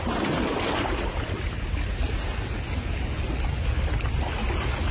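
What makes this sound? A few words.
sea waves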